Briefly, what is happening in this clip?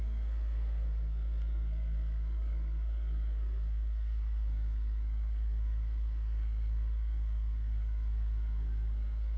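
Honda S2000's four-cylinder engine idling steadily while warming up, the oil still cold enough for the gauge to read high pressure.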